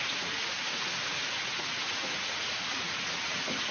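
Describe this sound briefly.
Steady rain falling, an even hiss of drops.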